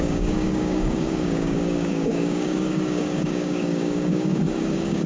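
A steady engine drone, one pitched hum with a slight waver in pitch, with a few faint clicks over it.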